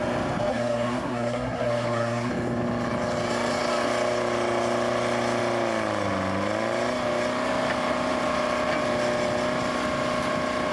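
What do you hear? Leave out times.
Detroit Diesel 4-71 two-stroke diesel engine of a Bucyrus-Erie 20-H excavator running steadily at working speed while the machine digs and loads.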